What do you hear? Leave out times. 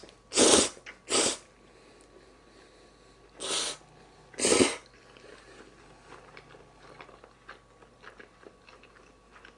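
A person slurping ramen noodles off chopsticks.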